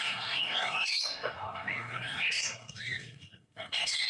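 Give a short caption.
Indian ringneck parakeets chattering in rapid, high chirps and squawks.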